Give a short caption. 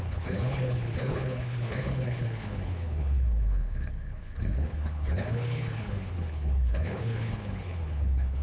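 Exhaust of a 9th-generation Honda through a fully gutted Walker Quiet-Flow muffler, the engine idling and revved repeatedly in short blips that rise and fall back to idle.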